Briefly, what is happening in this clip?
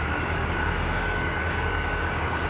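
Idling diesel locomotives of a stopped grain train: a steady low rumble.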